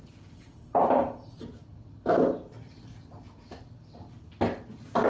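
Dog food bowls set down one after another on a kitchen table: four knocks, each with a brief ring, the last two close together near the end.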